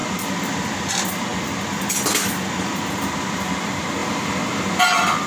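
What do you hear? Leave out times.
Steel spatula scraping and clinking against a steel kadai while masala is stirred, in scattered irregular strokes over a steady hiss.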